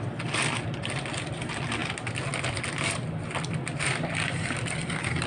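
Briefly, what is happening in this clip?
Plastic packaging rustling and crinkling as hands handle a parcel.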